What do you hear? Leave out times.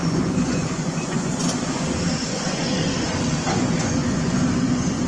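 Sumitomo SH210 hydraulic excavator working, its diesel engine running steadily under load, with scattered knocks and clatters from the steel bucket against soil and stones.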